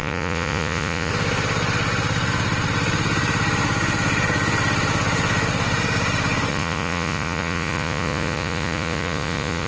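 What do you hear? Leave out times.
Two-wheel power tiller's single-cylinder diesel engine running steadily under load while its cage wheels work through wet mud.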